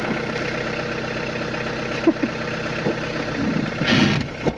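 Car engine running, heard from inside the cabin, with a sharp click a little over two seconds in and a short louder noise near the end.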